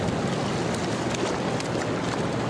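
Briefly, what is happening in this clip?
Steady roar of ocean surf breaking and washing up the beach, with wind buffeting the microphone.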